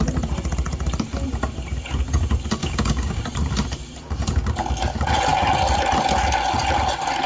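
Rapid typing on a compact low-profile keyboard, a dense run of soft key clicks. A little over halfway through a steady rushing noise comes in under the typing and stops suddenly near the end.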